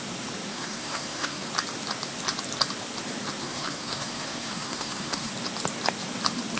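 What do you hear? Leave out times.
A Himalayan cat chewing and eating, heard faintly as irregular small clicks and crunches.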